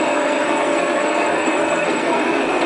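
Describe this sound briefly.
Yak-12 R model plane's onboard sound module playing a simulated aircraft piston engine running steadily, mixed with the electric motor spinning the propeller.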